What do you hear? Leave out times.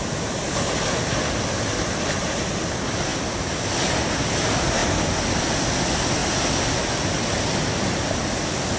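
Heavy ocean surf.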